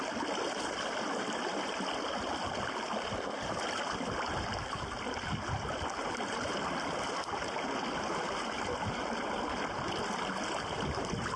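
Water sloshing and trickling inside a flooded car cabin as a rescuer moves through it, over a steady rush of water.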